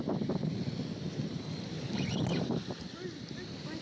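Close-up handling noise of a spinning reel being wound while playing a fish on light line: a run of irregular small clicks, then one sharp knock about two and a half seconds in, with wind on the microphone.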